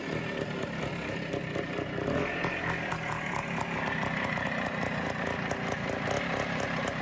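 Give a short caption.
Greeves two-stroke single-cylinder motorcycle engine running as the bike is ridden in and slowed.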